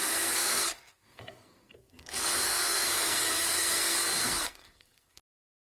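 Cordless drill boring dowel holes through a doweling jig's guide bushing into wood, running at a steady pitch in two runs, one hole after the other: the first stops about a second in, the second starts about two seconds later and runs for over two seconds before stopping.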